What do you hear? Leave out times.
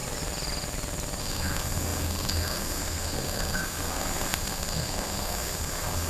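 Rural outdoor ambience: a steady high insect drone with a short pulsing chirp repeating at an even pace, and a few brief bird chirps, over a constant low rumble on the microphone.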